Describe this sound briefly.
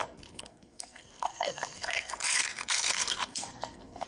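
Dogs crunching and chewing puffed 'puppy popcorn' treats, in three bouts of crunching with short quiet pauses between them.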